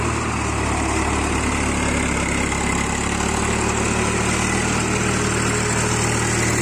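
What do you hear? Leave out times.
Tractor engine running steadily under load as it drives a rotary tiller through a flooded rice field.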